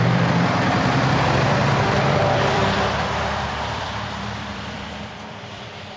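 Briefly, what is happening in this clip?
Heavy trucks passing one after another on the road, each one's diesel engine and tyre noise swelling as it comes by and fading as it goes.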